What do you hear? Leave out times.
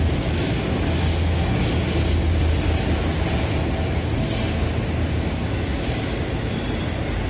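Train running past close by: a steady low rumble with irregular sharp high clacks and squeals from the wheels on the rails.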